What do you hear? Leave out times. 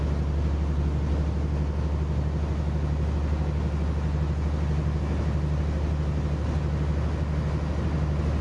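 Large band sawmill running steadily: a loud, constant machine hum.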